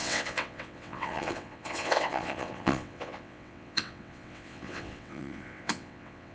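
Metal spoon stirring mashed pinto beans and a raw egg in a glass bowl: wet scraping and clinking against the glass for about three seconds, then a few single sharp clinks of the spoon on the bowl.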